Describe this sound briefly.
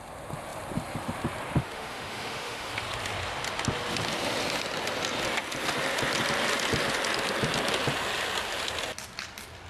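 G-scale model diesel train pushing a wedge snow plow through snow: a steady hiss and scrape of snow being shoved aside, with scattered small clicks.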